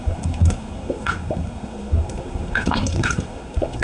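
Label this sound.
slime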